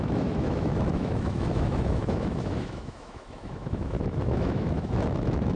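Wind buffeting the camera microphone: a loud, steady low rumble that drops away briefly about three seconds in. A few faint clicks sound near the end.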